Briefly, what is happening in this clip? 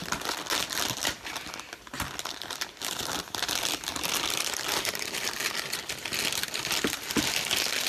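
Clear plastic lure packaging bag being pulled open and handled, crinkling steadily with sharp crackles and a few louder snaps.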